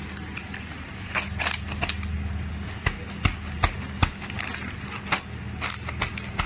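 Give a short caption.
A filled plastic snack bag crinkling and crackling as it is squeezed and turned in the hand.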